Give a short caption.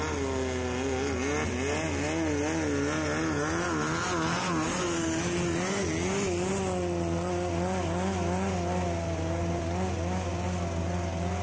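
Longtail boat engines running hard with their loud exhaust note.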